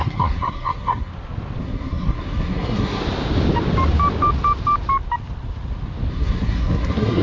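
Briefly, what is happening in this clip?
Paragliding variometer beeping in repeated bursts of quick short beeps.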